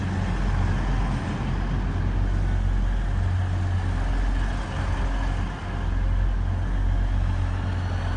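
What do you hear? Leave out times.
A passenger train moving slowly out of a station with a steady low rumble.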